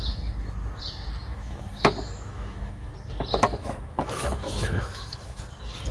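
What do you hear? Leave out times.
Hand screwdriver driving a Torx screw into a car's steel door frame: scattered light clicks and scrapes as the screw is turned and seated.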